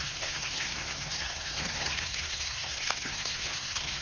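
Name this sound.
trickling water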